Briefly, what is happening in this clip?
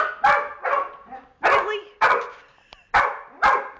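Australian Shepherd barking demandingly for its squirrel toy: about seven sharp barks, mostly in quick pairs.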